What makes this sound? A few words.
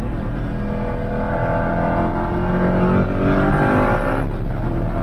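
car engine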